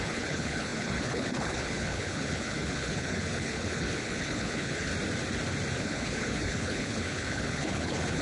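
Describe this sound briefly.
Steady, even outdoor background hiss with a few faint steady high tones, and no distinct individual sounds.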